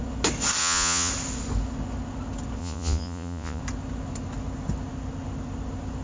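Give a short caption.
Truck engine idling steadily, heard inside the cab.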